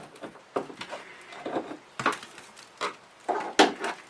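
A hand tool scraping, prying and crunching into rotted wood of a wooden boat's deck and deck beam, in irregular strokes with sharp splintering clicks. The strokes are loudest near the end. The wood is rotted through and breaks away in small pieces.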